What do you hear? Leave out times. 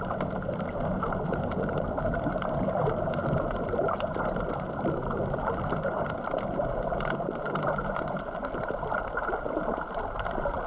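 Muffled underwater sound picked up by a GoPro while snorkeling: water sloshing and gurgling around the camera.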